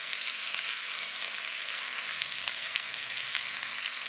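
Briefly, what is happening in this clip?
Food frying in a pan, a steady sizzle with scattered small pops.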